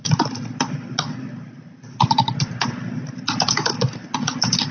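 Typing on a computer keyboard: quick runs of key clicks in about four short bursts.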